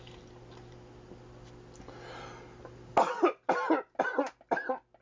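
A man coughing hard in a quick run of about six coughs, starting about three seconds in, as food goes down the wrong way mid-bite. Before the coughs there is only a faint steady hum.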